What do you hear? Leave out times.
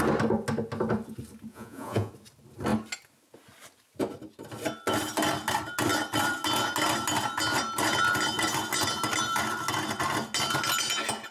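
Metal-on-metal clinks and scraping from a steel kitchen sink basket strainer being taken apart.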